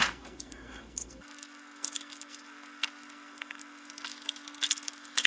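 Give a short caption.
Scattered clicks and knocks of small hard parts being handled on a workbench.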